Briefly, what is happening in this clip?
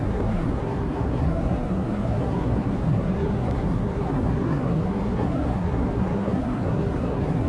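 Heavy rain and wind making a loud, steady, dull roar, with no single drops, gusts or thunder standing out.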